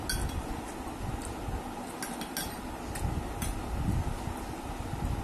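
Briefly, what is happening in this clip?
A metal spoon clinking against a glass bowl of raita as it is scooped: about eight sharp, separate clinks scattered through, over a steady background hiss.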